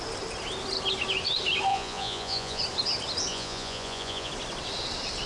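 Small birds chirping and twittering in the background, short quick calls in a busy stretch after about a second, then a fast run of ticking notes, over a faint steady hiss.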